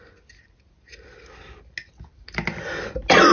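A man coughs loudly near the end, after a breathy build-up; before it there is a single small click.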